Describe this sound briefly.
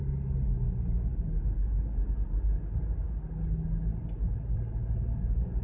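A car's road rumble and engine hum, heard from inside the cabin while driving: a steady low rumble with a faint hum that drifts in pitch.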